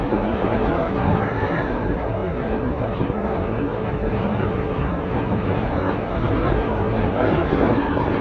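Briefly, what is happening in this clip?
Wind buffeting the microphone of a camera mounted on a moving recumbent bicycle.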